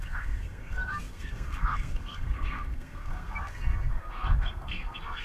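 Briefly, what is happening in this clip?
Geese honking over and over, many short calls overlapping.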